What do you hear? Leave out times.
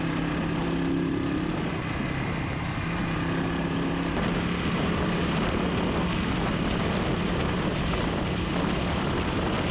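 Yamaha SR500's 499 cc single-cylinder four-stroke engine, breathing through an aftermarket Sims Craft exhaust, running steadily at medium-high to high road speed.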